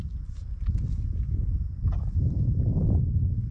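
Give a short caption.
Bison drinking at a stock tank.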